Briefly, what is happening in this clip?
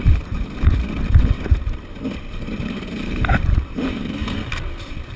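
Enduro dirt bike engine running and revving up and down over rough ground, the pitch rising and falling as the throttle is worked.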